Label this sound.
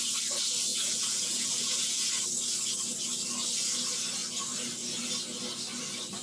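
water tap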